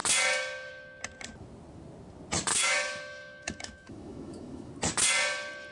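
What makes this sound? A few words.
air rifle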